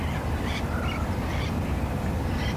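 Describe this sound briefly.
Many short, high chirps from small birds in the background over a steady low rumble.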